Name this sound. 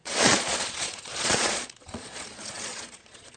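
plastic packaging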